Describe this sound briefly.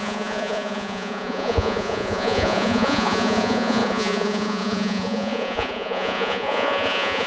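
Flat-out World Rally Cars (a Toyota Yaris WRC and a Hyundai i20 Coupe WRC) passing one after another on a gravel stage. Their turbocharged engines rev hard, rising and falling over and over with gear changes and lifts, while gravel sprays from the tyres.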